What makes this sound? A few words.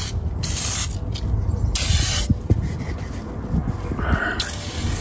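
aerosol spray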